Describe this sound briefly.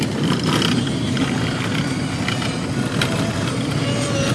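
Off-road vehicle driving over a rough track: a steady rumble of engine and tyres, with frequent knocks and rattles from the bumps.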